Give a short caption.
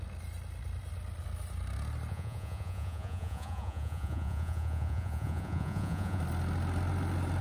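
A farm tractor's diesel engine running steadily under load while driving a rotavator that churns through dry soil.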